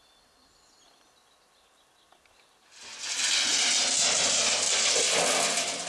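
Sudden loud rattling noise starting a little after halfway and lasting about three seconds, fading at the end: a noise device set off in a dog temperament test to check the dog's reaction to sudden sound.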